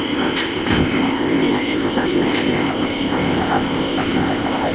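Steady electrical hum holding two low tones, with faint scattered clicks.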